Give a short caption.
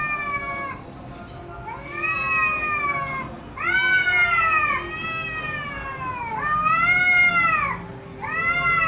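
Two cats yowling at each other in a standoff before a fight.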